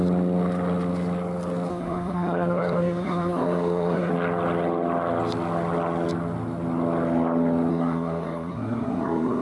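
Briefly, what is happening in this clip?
Aircraft flying overhead.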